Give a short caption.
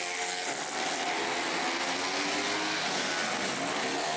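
Several racing motorcycles at full throttle, their engine notes climbing through the gears and dropping away as they pass one after another, often overlapping.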